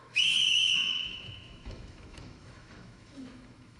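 A whistle blown once: a single shrill blast of about a second that starts sharply and then fades away.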